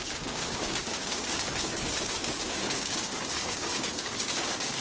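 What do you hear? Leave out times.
Hail and rain pelting a wooden deck: a loud, dense, steady clatter of countless small impacts.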